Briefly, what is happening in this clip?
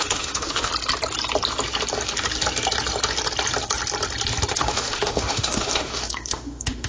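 Coconut water poured from a can into a saucepan of chicken broth.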